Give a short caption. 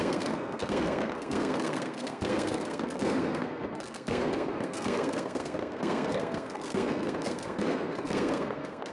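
Dense barrage of fireworks.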